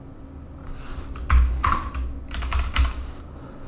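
Computer keyboard typing: a few short runs of keystrokes, starting about a second in.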